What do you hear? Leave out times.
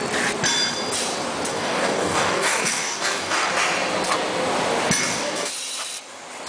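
Toilet paper and kitchen towel rewinding machine running at production speed.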